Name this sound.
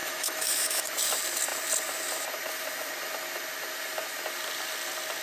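file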